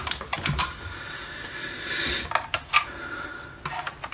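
Light clicks and knocks from the plastic housing of a Milwaukee M18 six-bay battery charger being handled and tilted, with what may be something loose rattling inside, and a soft thump near the end.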